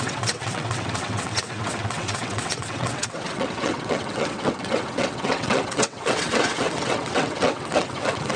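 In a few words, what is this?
stationary engine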